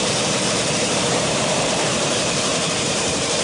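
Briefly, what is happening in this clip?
An engine running steadily at idle, a dense even noise that does not rise or fall.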